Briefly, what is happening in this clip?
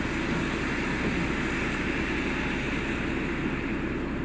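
Steady rushing background noise with a low hum, swelling gently a few times and never breaking.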